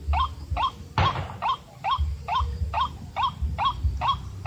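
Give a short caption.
White-breasted waterhen (ruak-ruak) calling.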